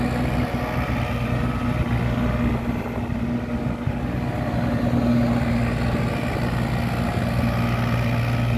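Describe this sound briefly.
Takeuchi TB28FR mini excavator running steadily while it works.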